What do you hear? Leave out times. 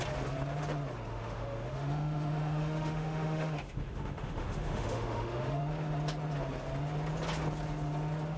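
Rally car engine heard from inside the cockpit, driven hard at high revs.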